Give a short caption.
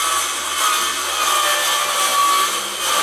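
Circular saw spinning up and cutting through the top of a blue plastic 55-gallon drum. It runs with a steady high whine whose pitch wavers as the blade bites.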